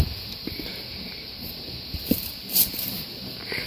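Handling noise as a pair of sneakers is moved and set down on carpet: soft rustles and a few light knocks, the sharpest just after the start and another about halfway through.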